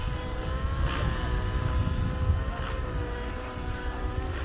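Small glow-fuel model airplane engine of a radio-controlled Zero running steadily in flight, its pitch dipping slightly now and then, with wind rumbling on the microphone.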